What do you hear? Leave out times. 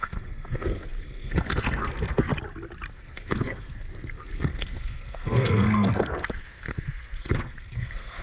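Water sloshing, gurgling and splashing close around a GoPro as a swimmer kicks through the sea, the camera dipping in and out of the water, in a run of irregular sudden splashes.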